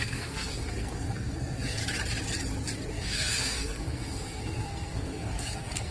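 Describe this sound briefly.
Water trickling into a clogged storm drain, with several bouts of a small rake scraping and splashing through wet leaves and muck at the grate.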